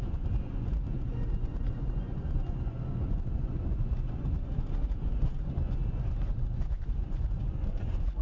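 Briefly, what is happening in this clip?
A car on the road: a steady, loud low rumble of engine and tyre noise, with a couple of sharp knocks late on.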